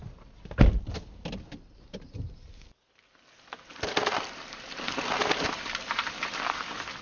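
A few thuds, the loudest about half a second in. After a short break, a car's tyres rolling over the asphalt as it pulls away, a hissing crackle lasting about four seconds that cuts off suddenly.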